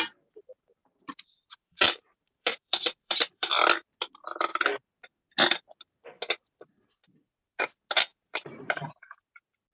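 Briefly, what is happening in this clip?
Irregular clicks, taps and rustles of hands at work with kitchen things, in short choppy bursts with dead gaps between, as heard through a video call.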